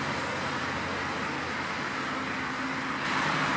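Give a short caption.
Steady distant engine rumble like road traffic, with a low hum under an even hiss.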